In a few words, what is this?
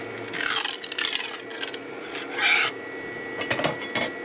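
3D printer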